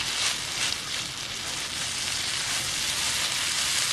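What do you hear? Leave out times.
Greens and canned fish stir-frying in a hot wok, a loud steady sizzle as a metal spatula turns the food.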